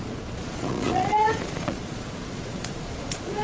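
A single short, rising vocal call a little before the middle, faint over room noise, followed by a few light clicks.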